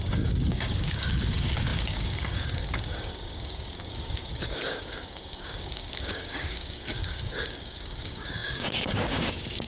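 Low, fluctuating wind rumble on the microphone of a phone carried while cycling, with bicycle tyres rolling over a gravel road and scattered light clicks. A short louder burst of noise comes about eight and a half seconds in.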